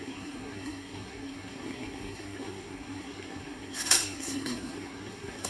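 A fork beating egg in a small bowl, clinking against its sides in a quick run of taps near the end. A few dish clinks come about four seconds in, over a steady low hum.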